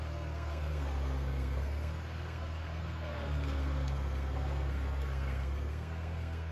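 Engine running with a steady deep drone that swells twice, with faint pitch changes drifting over it.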